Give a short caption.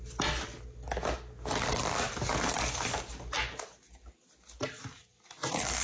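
A deck of tarot or oracle cards being shuffled and handled by hand.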